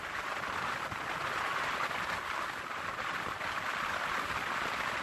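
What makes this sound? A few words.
car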